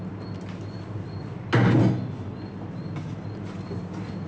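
A single sharp knock or clunk about two seconds in, over a faint steady low hum.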